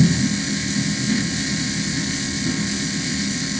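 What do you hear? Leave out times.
Steady background hiss with a faint hum running under it.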